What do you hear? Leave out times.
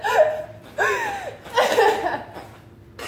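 Human laughter in repeated loud bursts, with a few indistinct words mixed in.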